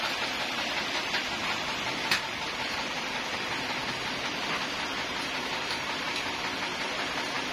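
Sawmill machinery running steadily while the log carriage travels, carrying a trembesi (rain tree) log clamped in its head blocks. A single sharp click comes about two seconds in.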